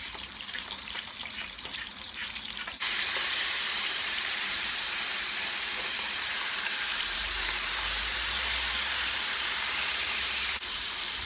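Panga fillets frying in hot oil in a nonstick pan. A light crackling sizzle jumps suddenly, about two and a half seconds in, to a loud steady hiss as the fillets are turned onto their unfried side. A short knock comes near the end.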